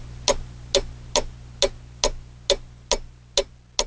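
Sharp, evenly spaced ticking, a little over two ticks a second, growing fainter toward the end.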